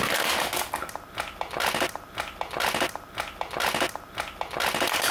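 Plastic sweet packet crinkling and crackling in irregular bursts as it is twisted and tugged, and near the end pulled at with the teeth to tear it open.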